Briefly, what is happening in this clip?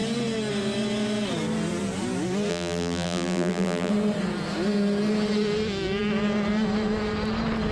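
Youth motocross dirt bike engines at close range. They hold revs at the starting gate.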